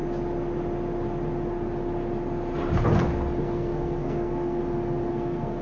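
Inside a JR 115-series electric train car: a steady hum with a constant tone from the train's equipment, and one short knock about two and a half seconds in.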